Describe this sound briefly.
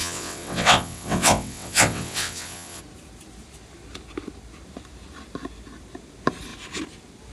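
White slime being squeezed and pressed by hand in a plastic basin, giving scattered sticky clicks and pops.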